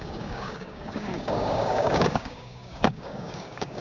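Skateboard wheels rolling over concrete, growing louder around the middle, then one sharp clack of the board about three seconds in.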